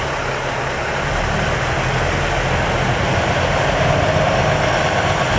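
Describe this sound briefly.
KiHa 85 series diesel multiple unit pulling away, its carriages passing close by with the steady rumble of their underfloor Cummins diesel engines and wheel noise on the rails.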